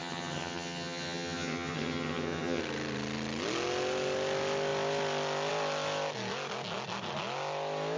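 King Sling mega mud truck's engine revving hard during a freestyle run. The pitch climbs in two steps to a high, held rev, then rises and falls in quick blips near the end.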